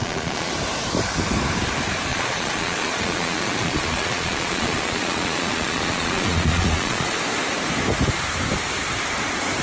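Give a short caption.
Waterfall with a 30 to 40 m main drop plunging into a rock pool: a steady, even rush of falling water.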